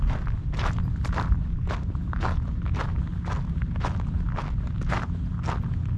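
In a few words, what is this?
footsteps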